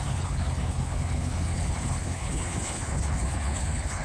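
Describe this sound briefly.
Steady road traffic noise, a low rumble of cars passing, with short high bird chirps scattered over it.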